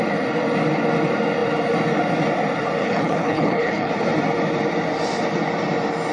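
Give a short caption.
A train running past: a loud, steady rumble of wheels on track with a faint hum on top.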